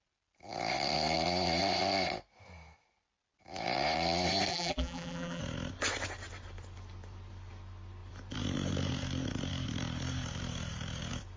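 A sleeping French bulldog snoring: two long snores about two seconds apart, followed by a quieter, steadier stretch of sound.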